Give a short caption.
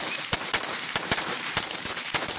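A roll of 16,000 firecrackers going off: a continuous, rapid crackle of small bangs, dropping away briefly a few times before picking up again.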